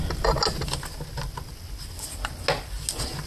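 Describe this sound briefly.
Screwdriver turning a small screw into a chainsaw's plastic cover, with faint scraping and a few sharp clicks of metal on plastic.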